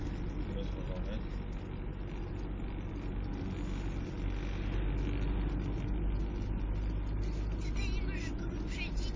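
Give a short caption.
Engine and road noise heard from inside a moving car.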